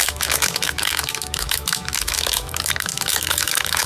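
Foil wrapper of a Topps Update baseball card pack being torn open and crinkled by hand: a dense run of sharp crackles.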